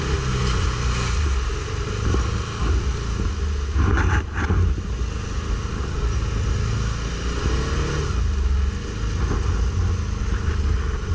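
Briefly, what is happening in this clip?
Stels Guepard 850 ATV engine running under way over rough off-road ground, with a heavy low rumble throughout.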